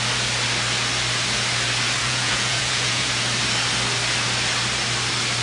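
A steady rushing noise over a constant low hum, without breaks or changes.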